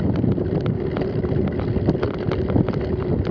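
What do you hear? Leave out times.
Mountain bike riding fast over a bumpy grass track: steady rolling and drivetrain noise with constant small rattles and knocks from the rough ground, and wind on the microphone.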